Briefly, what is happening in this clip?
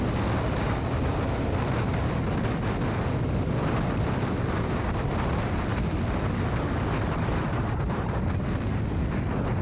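Motorcycle engine running at a steady cruise on a dirt trail, with heavy wind noise buffeting the helmet-camera microphone.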